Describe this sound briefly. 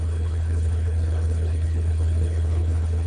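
A steady low hum from a running iMac G3, with a fainter higher tone above it, at an even level throughout.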